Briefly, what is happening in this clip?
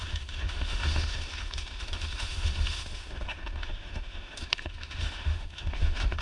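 Mountain bike descending a dry trail of loose stones and debris, heard from a camera on the bike: wind rumbling on the microphone, tyres rolling over gravel and the bike rattling with frequent knocks over rocks.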